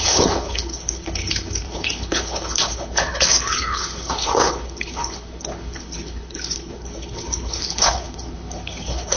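Soft wet squelching and smacking of hands kneading seasoning into a raw beef joint, irregular strokes with a sharper smack at the start and another about four and a half seconds in.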